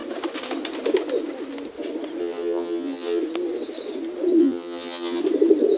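Domestic pigeons cooing faintly, a run of low wavering coos, with a few light clicks.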